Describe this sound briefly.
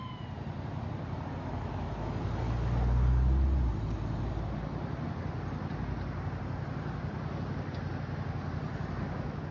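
Street traffic.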